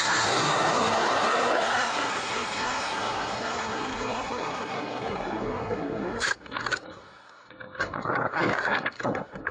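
A model rocket's cluster of E12 black-powder motors ignites with a sudden loud rushing roar, heard from a camera riding on the rocket. The roar fades slowly over several seconds. About six and a half seconds in it breaks into irregular gusts of rushing noise.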